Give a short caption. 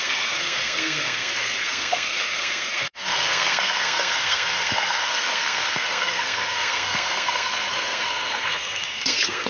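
Sliced mushrooms sizzling steadily as they fry in a metal kadai.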